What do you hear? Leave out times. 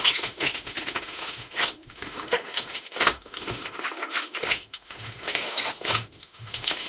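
Crunchy slime packed with beads and foam balls being kneaded and pressed by hand.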